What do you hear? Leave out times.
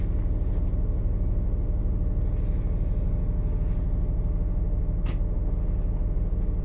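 Steady low rumble and hum of a passenger train heard from inside the carriage, with a few faint clicks and knocks.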